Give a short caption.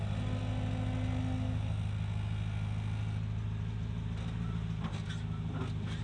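Jeep engine running steadily at low revs while crawling a rock trail.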